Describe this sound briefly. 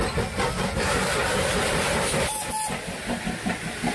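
Steam-hauled passenger train rolling past close by, its steel wheels clicking over the rail joints under a steady rumble.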